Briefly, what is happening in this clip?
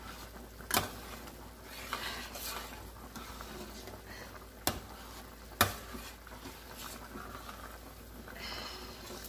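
A metal ladle stirring boiling goulash in a stainless-steel pot over a steady bubbling hiss.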